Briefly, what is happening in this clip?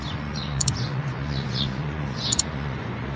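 Small birds chirping faintly, many short high chirps scattered throughout over a low steady hum.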